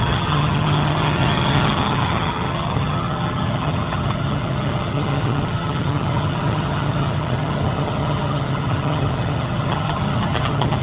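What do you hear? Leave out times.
Bobcat 430 mini excavator's 41.8 HP Kubota diesel engine running steadily with a deep drone while the machine tracks and swings, its hydraulics working.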